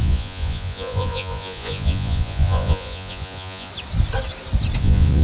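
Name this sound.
chicken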